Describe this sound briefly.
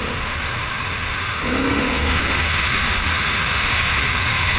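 Dirt bike engine running under way on a rough rocky trail, heard from a helmet-mounted camera, with wind and clatter over the microphone.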